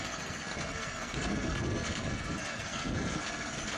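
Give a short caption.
Small engine of a 7¼-inch gauge diesel-outline miniature locomotive running steadily at close range as the locomotive moves along the track, with scattered short clicks.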